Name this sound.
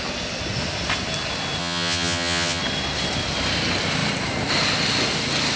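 frying spices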